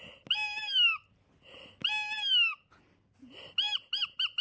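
Rubber squeeze toy of Munch's 'The Scream' being squeezed. It gives two long, high squealing wails, each with a short hiss of air just before it. Near the end comes a fast run of short squeaks, about five a second.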